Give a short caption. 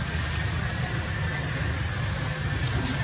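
Steady outdoor background noise: a low rumble with faint voices and a few soft knocks.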